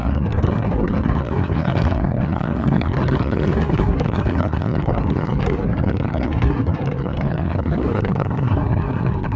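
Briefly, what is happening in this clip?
Wind rushing over the microphone of a phone held out of a moving car's window, with steady road noise underneath.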